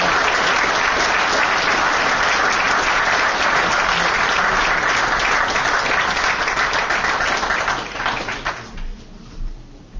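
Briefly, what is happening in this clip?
Audience applauding, steady and full for most of the stretch.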